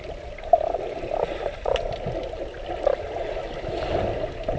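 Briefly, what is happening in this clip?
Water sloshing and gurgling around a camera held at and below the sea surface while snorkeling, a steady wash with a few brief louder surges.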